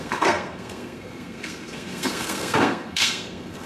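Several sharp knocks and thuds of kitchen storage being opened and shut and things set down while groceries, including celery, are put away; the loudest bangs come close together near the end.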